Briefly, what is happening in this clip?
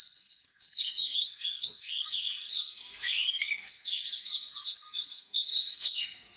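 Many birds chirping and whistling at once in a dense, continuous chorus of quick high chirps.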